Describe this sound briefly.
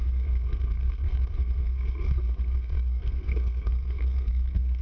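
Wind buffeting a handlebar-mounted camera's microphone on a cyclocross bike being ridden fast over rough dirt, a steady low rumble with scattered rattles and knocks from the bike.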